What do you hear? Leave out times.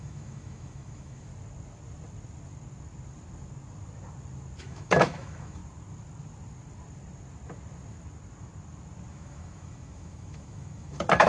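A steady high-pitched chorus of insects, with two loud sharp knocks.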